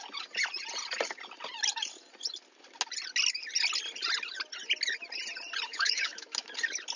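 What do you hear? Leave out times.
Sped-up chatter of several people talking over each other, pitched up into squeaky, chipmunk-like babble with no bass.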